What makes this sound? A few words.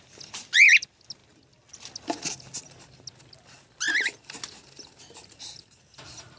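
cockatiel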